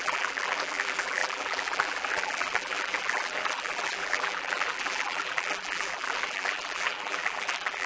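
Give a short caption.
Theatre audience applauding.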